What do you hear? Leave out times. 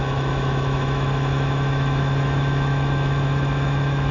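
Kawasaki Z900's inline-four engine running at a steady cruising pitch, heard from the rider's seat.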